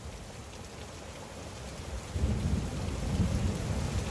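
Heavy squall rain pouring down in a steady hiss, with a low rumble coming in about halfway through as the sound grows louder.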